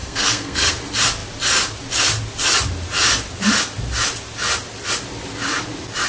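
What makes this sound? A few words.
safety razor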